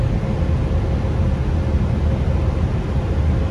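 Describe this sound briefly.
Steady in-cockpit noise of an Airbus A320 on final approach: a rushing roar of air and engines, heaviest in the low range, with a steady hum underneath.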